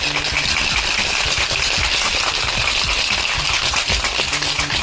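Ice rattling hard and fast inside a Boston shaker, a metal tin capped with a mixing glass, as a gin-vodka martini is shaken over ice: a continuous dense clatter.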